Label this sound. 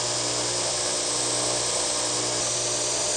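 hammer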